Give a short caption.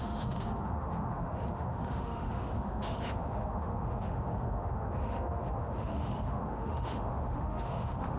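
Outdoor background noise: a steady low rumble with scattered faint clicks and rustles.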